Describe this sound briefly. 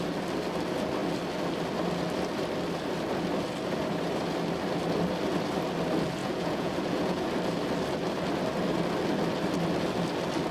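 Heavy rain falling steadily on a car, a dense, even patter that holds at the same level throughout.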